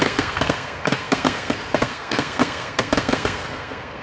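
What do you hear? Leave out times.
Fireworks finale.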